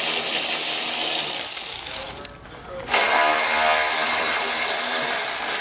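Cordless electric ratchet spinning out 10 mm headlight bolts: two runs of motor whir with a short break about two and a half seconds in.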